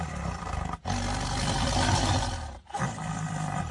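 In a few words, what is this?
tiger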